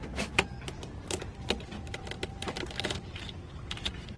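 Irregular sharp clicks, taps and scrapes of a serrated knife blade working against a live mud crab's shell on bamboo slats.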